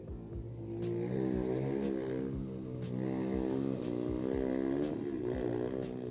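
Small motorcycle engine, the bike laden with sacks, running under load: it grows louder from about half a second in and holds steady, its pitch wavering slightly.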